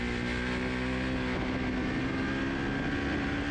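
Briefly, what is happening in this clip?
Bajaj Pulsar NS200's single-cylinder engine pulling hard uphill, revving up and dropping back again and again as the throttle is opened and closed and the gears change.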